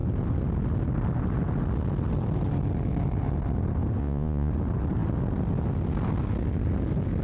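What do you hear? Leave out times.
Loud, steady rush of wind buffeting the microphone, mixed with road and tyre noise, from a car moving at freeway speed.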